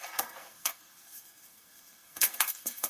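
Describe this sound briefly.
Light metallic clinks and jingling from a steel piston ring and ring-expander pliers as the top compression ring is fitted onto a cast aluminium piston, in irregular clusters with quiet gaps between.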